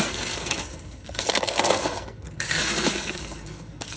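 A plastic scoop crunches into ice in a cooler, and ice cubes clatter into a plastic cup, in a few scooping bursts.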